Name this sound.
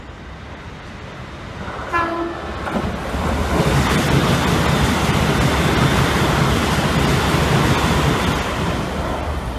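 train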